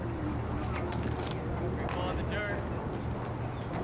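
Outdoor ballfield ambience: a steady low rumble with faint, distant voices calling out and a few light clicks.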